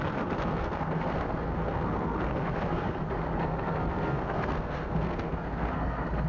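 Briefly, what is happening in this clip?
Steady wind buffeting the microphone of a bicycle-mounted camera while riding at speed, a constant rumbling rush with no break.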